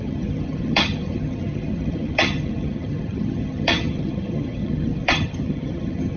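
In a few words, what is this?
metronome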